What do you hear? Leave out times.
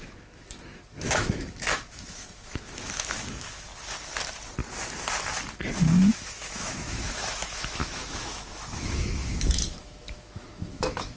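Plastic packaging wrap crinkling and rustling as it is pulled off by hand, with several sharp knocks and clicks.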